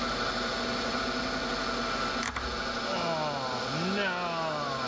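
Bridgeport milling machine running with an end mill cutting a slot, a steady machine hum; about two and a half seconds in, a sharp crack as the end mill snaps off, chips having bound up in the cut. After the crack, a whine drops in pitch, rises briefly, and drops again.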